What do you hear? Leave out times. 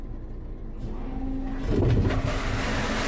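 Inside a car in an Autec soft-cloth automatic car wash.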